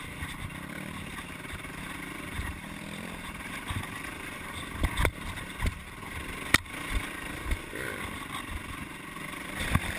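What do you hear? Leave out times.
Yamaha dirt bike's engine running as the bike is ridden over a rough trail, with frequent sharp knocks and clatter from the bike jolting over the ground.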